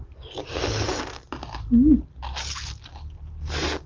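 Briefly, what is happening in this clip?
Close-miked eating sounds: instant noodles slurped in several short, hissing bursts, with chewing of soft noodles and bakso aci in between.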